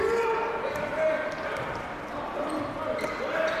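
A basketball being dribbled on a hardwood gym court, with faint shouts and calls from players and the crowd.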